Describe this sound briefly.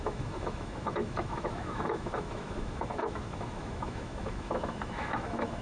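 Hand socket ratchet clicking irregularly as it turns out the headlight-aiming adjuster screw of a Tofaş Doğan headlight housing.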